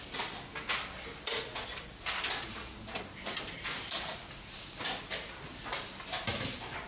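Wooden chess pieces clicking down onto boards and chess clock buttons being pressed: a string of sharp clicks and knocks at uneven intervals, the loudest a little over a second in.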